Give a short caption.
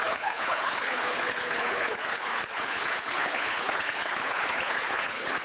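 Audience applauding steadily, with a few voices heard faintly among the clapping.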